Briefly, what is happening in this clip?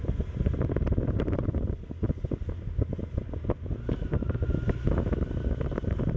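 Wind buffeting a motorcycle-mounted microphone in uneven gusts while the motorcycle rides, its engine running underneath.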